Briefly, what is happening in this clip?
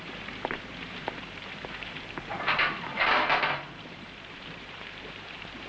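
A thunderclap.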